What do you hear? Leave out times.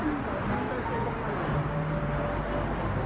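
Busy street ambience: steady traffic noise from the road, with scattered voices of passing pedestrians.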